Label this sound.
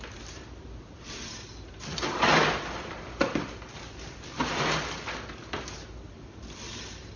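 pouring cereal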